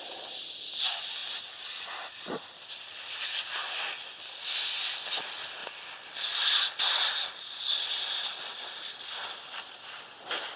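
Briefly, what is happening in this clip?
Handheld 1200-watt fiber laser burning into a pine 2x4.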